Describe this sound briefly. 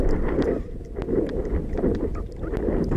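Wind rushing and buffeting over the microphone of a model rocket's onboard camera as it drifts down under its parachute, a low rumble that swells and dips in gusts, with scattered sharp clicks.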